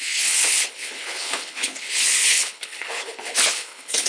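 A brand-new fabric bag strap being worked and pulled through its buckle by hand. It makes several bursts of rubbing and rustling, each under a second long.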